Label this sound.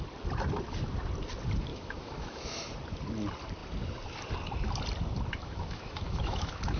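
wind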